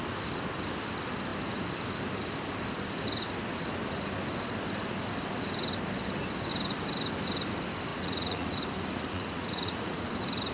田份橋, 桃米巷, 埔里鎮 - Insects sounds
In the fields, Insects sounds
Zoom H2n MS+XY